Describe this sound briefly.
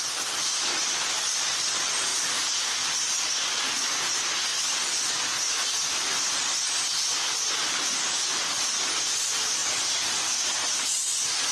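Automatic slide-rail assembly machine running: a steady, dense metallic clatter with a high hiss, going without a break.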